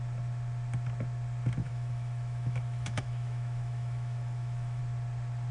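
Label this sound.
keyboard and mouse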